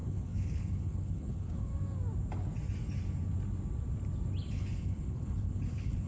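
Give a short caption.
Steady high-pitched drone of insects over a low background rumble.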